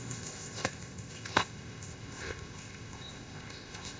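A large knife cutting the skin off a whole pineapple: small crackling ticks as the blade goes through the rind, with two sharp clicks about one and one and a half seconds in.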